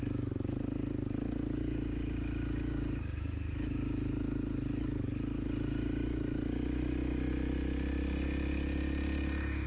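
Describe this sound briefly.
Motorcycle engine running under way on a dirt trail, steady for most of the time.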